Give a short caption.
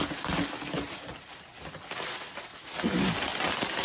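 Papers and stamp sheets rustling and crinkling as they are handled.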